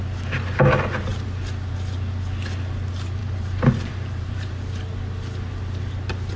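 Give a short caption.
Bread dough being kneaded by hand in a plastic bowl: irregular soft slaps and knocks as the dough is lifted, folded and pressed against the bowl.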